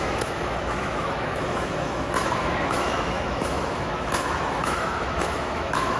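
Pickleball rally: about seven sharp, irregularly spaced pops of hard paddles striking the plastic ball and the ball bouncing on the court, over a steady hall murmur.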